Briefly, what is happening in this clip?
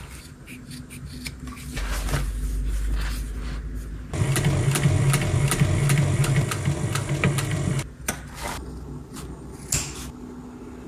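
An industrial sewing machine stitching leather: a low motor hum builds.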